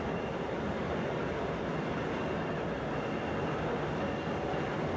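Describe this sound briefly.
Heavy machinery running steadily: a loud, even mechanical clatter with a faint constant whine.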